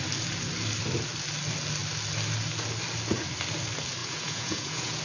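Onion, tomato and chili-powder masala sizzling in a karahi on the stove: a steady frying hiss.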